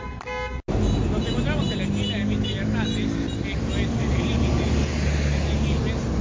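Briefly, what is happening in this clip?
Car horns honking in rapid repeated toots, a honking protest.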